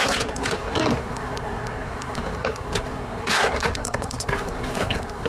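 Hard plastic fold-down tray table on the back of a Volkswagen Tiguan's front seat being handled: a series of short clicks and clatters as it is moved on its hinges, loudest about three and a half seconds in.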